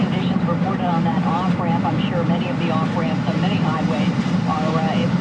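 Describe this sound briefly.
Steady engine and tyre drone inside a Jeep Liberty's cabin on a snow-covered road, with a voice talking low underneath.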